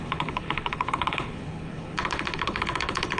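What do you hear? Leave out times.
Akko 3098B mechanical keyboard with Akko CS Silver linear switches and PBT double-shot keycaps, factory-dampened with silicone foam in the case and EVA foam between plate and PCB, being typed on fast. The keystrokes clatter in long runs broken by short pauses, unprocessed.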